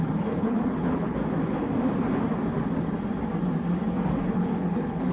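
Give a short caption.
Electric train running along the line, heard from inside the rear of the train: a steady rumble of wheels on rail with scattered clacks over rail joints.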